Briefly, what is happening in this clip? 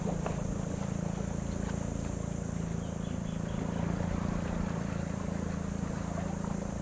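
Boat engine running steadily at constant speed, with a low, even hum and wind rushing across the microphone.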